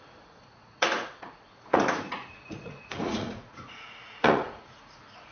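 Lengths of 2x2 pine lumber knocking against each other and the workbench top as they are picked up and set in position: four sharp wooden knocks about a second apart.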